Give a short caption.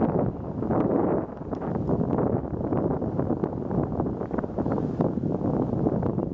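Wind buffeting the camera's microphone: a loud, rough, gusting rumble with crackles.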